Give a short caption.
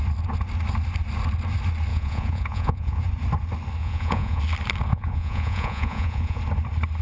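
Strong wind buffeting a GoPro's microphone aboard a Solo sailing dinghy under sail: a steady low rumble over the rush of water along the hull. A few sharp slaps come now and then.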